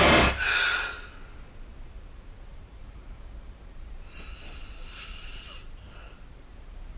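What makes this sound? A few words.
snoring person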